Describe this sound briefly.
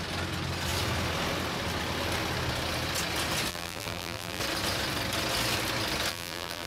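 Small flatbed pickup truck's engine idling steadily, with a fast ticking mechanical rattle over a low hum.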